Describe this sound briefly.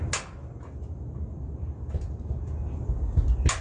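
Propane gas grill being handled.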